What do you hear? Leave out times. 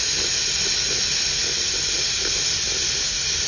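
Slow-speed dental handpiece running a purple polishing point against a crown prep on a plastic typodont tooth. It gives a steady high hiss with a low buzz, smoothing and polishing the prepared tooth.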